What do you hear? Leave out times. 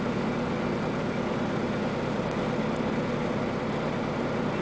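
Steady drone of a Scania N94UA articulated city bus's engine and road noise, heard from inside the moving bus.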